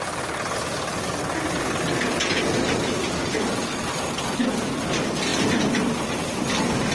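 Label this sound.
engine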